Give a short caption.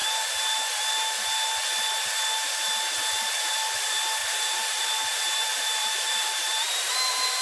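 Electric drill spinning a stone cylinder hone inside a cylinder bore of a small-block Chevy 350 cast-iron block, honing just enough to break the glaze and leave a crosshatch so the new rings will seat. The drill's whine is steady, its speed dipping and rising several times.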